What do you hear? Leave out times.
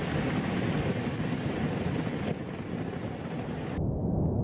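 Cumbre Vieja volcano erupting.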